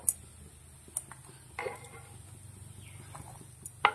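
Metal spatula and tongs knocking and scraping against a nonstick frying pan and a steel strainer as fried bati are lifted out of the oil: a few light taps and clicks, then a louder scraping clatter near the end.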